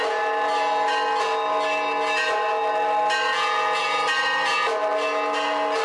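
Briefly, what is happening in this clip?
Church bells of the Church of the Holy Sepulchre ringing in a continuous peal, with many strikes overlapping over steady, lingering bell tones.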